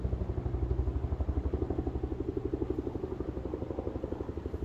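Helicopter flying nearby, its rotor beating in a rapid, steady chop of about eight beats a second.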